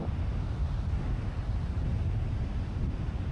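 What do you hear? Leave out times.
Wind buffeting the microphone over a steady rush of sea surf.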